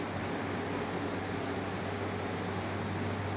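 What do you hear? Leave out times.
Steady hum and whir of anodizing-plant machinery, a low constant hum under a broad running noise, with three faint ticks spread through it.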